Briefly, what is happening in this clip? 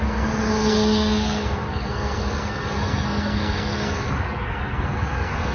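Electric radio-controlled helicopter (OMP Hobby M1) flying, its rotors and motor giving a steady hum.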